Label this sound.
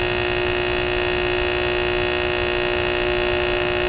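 heater motor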